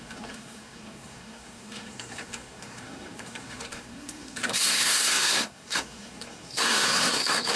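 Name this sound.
power tool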